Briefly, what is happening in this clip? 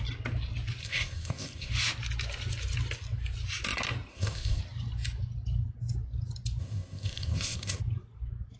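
Scattered small clicks, taps and rustling as gloved hands fit a MacBook Pro logic board into its aluminium top case.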